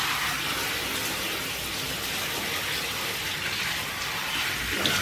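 Handheld shower head spraying water onto a wet dog's coat in a bathtub: a steady hiss of running water as the dog is rinsed.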